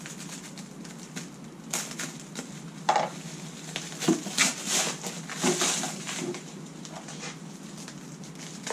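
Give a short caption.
Plastic shrink wrap and paper packing being torn and crumpled by hand, an irregular crinkling and crackling.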